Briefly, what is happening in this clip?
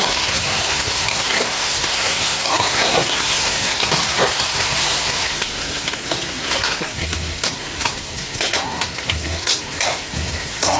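Chicken pieces frying in oil in a black wok, a steady sizzle with the scrape and knock of a spatula stirring against the pan.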